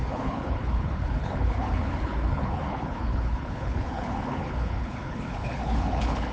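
Steady low rumble of a car's engine and tyres heard from inside the cabin as it drives along.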